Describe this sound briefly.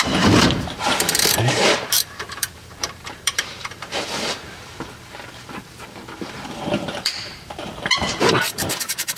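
Hand tools working bolts on a clutch slave cylinder: scattered metal clinks and knocks of a wrench on the fittings.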